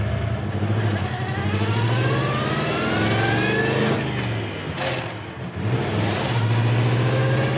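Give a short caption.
Straight-eight car engines in three clips. A racing car's engine revs up through the gears on a hill climb, getting louder until a sudden cut.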